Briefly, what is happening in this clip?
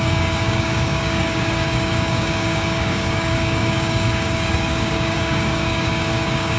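A bee vacuum's motor runs steadily with a constant whine, sucking a honey bee swarm through a hose into a screened box.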